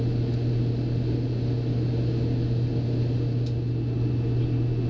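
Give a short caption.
Steady low drone of a Boeing 787-9's cabin in flight on descent: engine and airflow noise.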